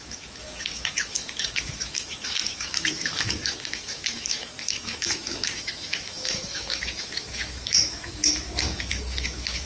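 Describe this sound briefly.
A cat chewing and licking soft food off a plate: faint, irregular, wet smacking and clicking mouth sounds, with a few sharper ticks.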